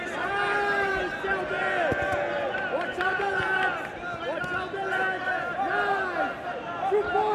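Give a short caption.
Many voices talking and shouting over one another, a continuous jumble of coaches calling to the grapplers and spectators in the crowd.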